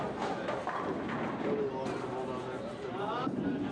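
Bowling alley ambience: overlapping background voices with scattered knocks.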